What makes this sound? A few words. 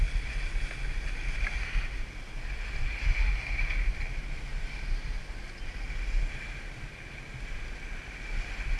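skis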